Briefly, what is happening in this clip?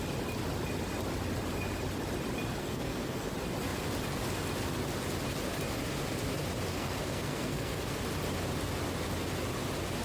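Heavy tropical rain pouring down, a dense and steady hiss of rain on grass and paving.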